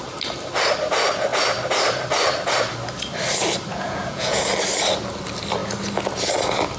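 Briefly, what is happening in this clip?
Eating very spicy instant cup noodles.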